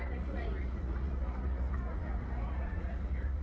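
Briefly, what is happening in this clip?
Steady low rumble of a moving vehicle heard from inside, with indistinct voices talking over it.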